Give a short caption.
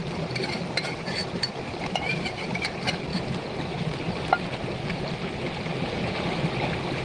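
River water rushing steadily over rocks, with a metal spoon clinking and scraping against steel cooking pots as food is stirred and spooned in.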